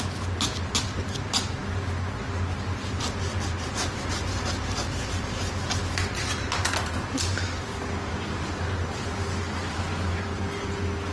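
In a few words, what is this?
kitchen equipment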